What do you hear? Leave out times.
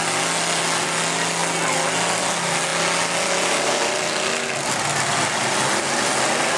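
Several demolition derby cars' engines running and revving together, loud, with many overlapping engine pitches rising and falling.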